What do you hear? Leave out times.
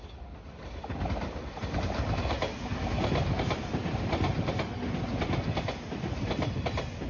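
A JR Shikoku 8000 series Anpanman-liveried five-car limited express train passing close by, with wheels clicking over rail joints.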